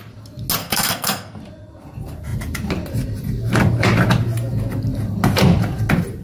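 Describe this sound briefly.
Scattered sharp clicks and knocks of a screwdriver and hose clamps while a transmission-cooler hose is worked onto its fitting, over a low steady hum.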